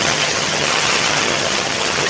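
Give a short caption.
Mountain stream cascading over rocks, a steady rush of water.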